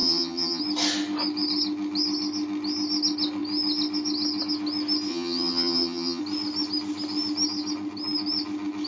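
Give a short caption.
Young domestic chicks peeping continuously in rapid, high, short chirps, over a steady low hum.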